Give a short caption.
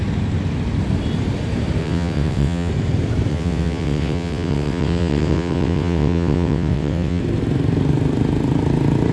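Street traffic made up mostly of small motorcycles and scooters, their engines running as they ride past in a steady stream.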